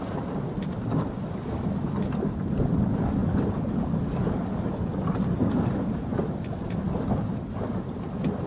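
Sailing dinghy under way: a steady wash of water and wind around the boat, with scattered clicks and knocks from the boat and its gear.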